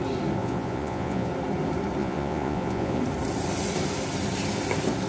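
Spiced soya-chunk mixture sizzling steadily in a hot steel pan. About three seconds in, water is poured into the pan and the sizzle turns louder and hissier.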